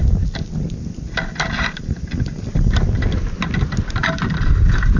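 Wood fire crackling with scattered small pops over a low rumble, and a sharper metallic clink about three and a half seconds in as a pot gripper takes hold of a metal cooking pot.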